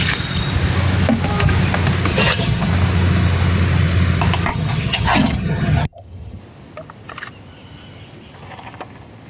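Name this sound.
water pouring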